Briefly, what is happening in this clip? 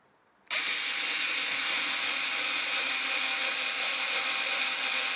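Xiaomi Mijia electric screwdriver's motor and gearbox running steadily under load, driving a self-tapping, drill-tipped screw into hard old wood.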